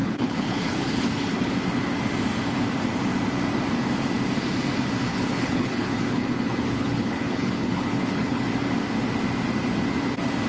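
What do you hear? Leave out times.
Fire trucks' diesel engines running steadily at a fireground, a constant droning hum with a thin steady high whine on top.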